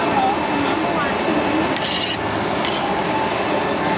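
Steady background din of a busy food stall with faint distant voices, and a brief hiss about two seconds in.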